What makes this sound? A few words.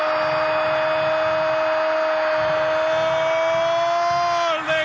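commentator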